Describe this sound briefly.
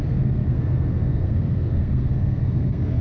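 Vehicle engine idling at a standstill: a steady low rumble.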